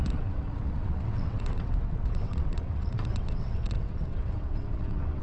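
Dennis Trident double-decker bus under way, heard from the upper deck: a steady low engine and road drone with frequent short clicks and rattles from the body and fittings. A faint steady whine fades out about a second in and comes back near the end.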